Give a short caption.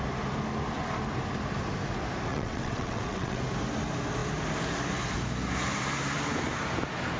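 Scania 144 530's V8 diesel on an open exhaust pipe, pulling away under heavy throttle. The engine note climbs in pitch several times as it accelerates.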